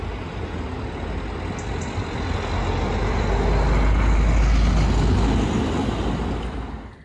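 A road vehicle passing by: a rumbling noise that swells to its loudest about four and a half seconds in and then fades, cut off abruptly just before the end.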